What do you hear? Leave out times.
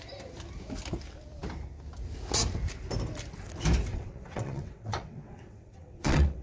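Pickup truck door being handled: a series of sharp clicks and clunks.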